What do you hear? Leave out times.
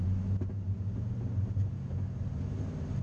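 Engine of a moving vehicle running under way, with wind and road noise.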